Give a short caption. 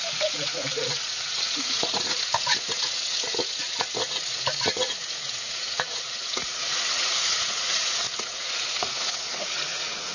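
Sliced onions sizzling in hot oil in a metal kadai, with a metal spatula scraping and clinking against the pan as they are stirred.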